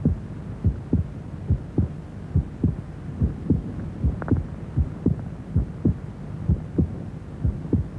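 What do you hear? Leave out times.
A heartbeat thudding in a steady, regular rhythm over a low, even hum.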